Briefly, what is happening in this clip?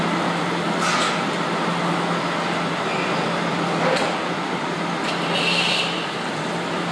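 Steady rushing air with a constant low motor hum from a spray-painting booth's air equipment.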